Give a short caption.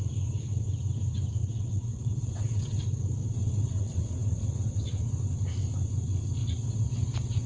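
Crickets chirring steadily over a low, even rumble from a distant approaching diesel train, the rumble growing slowly louder.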